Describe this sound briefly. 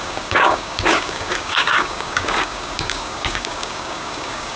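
A hand squishing and folding fluffy pink slime in a glass dish, making soft sticky squelches and crackles.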